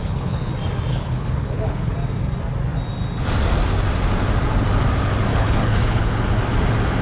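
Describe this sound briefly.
Street traffic at a busy intersection: passing motorbikes and other vehicles with people's voices in the background.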